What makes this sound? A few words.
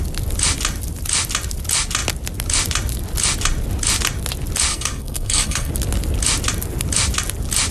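spray bottle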